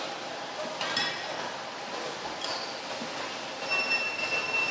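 Bowls and metal utensils clinking twice at a noodle stall over a steady background hiss. A thin, steady high whistling tone comes in about three and a half seconds in.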